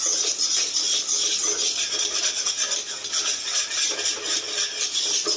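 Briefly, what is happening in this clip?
Spatula scraping and stirring thick, reduced milk around a dark non-stick pan.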